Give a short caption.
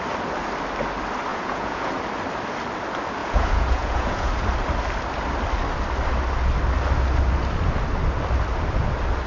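Water of a river pool rippling and splashing.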